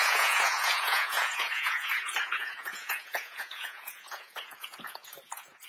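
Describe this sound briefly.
Audience applauding.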